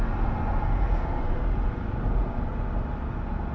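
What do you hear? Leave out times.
Koenigsegg Agera's twin-turbo V8 at full throttle, its pitch climbing hard through the gears.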